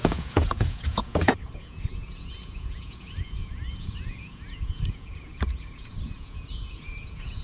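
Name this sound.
boat deck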